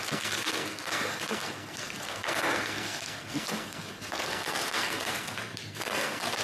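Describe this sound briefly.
Plastic bubble wrap crinkling in irregular bursts as it is handled and slit open with a small cutter.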